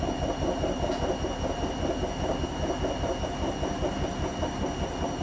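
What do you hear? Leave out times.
Whirlpool front-loading washing machine on spin.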